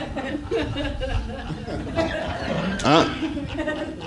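Soft chuckling and laughter from a small audience, then a man's loud, rising "Huh?" about three seconds in.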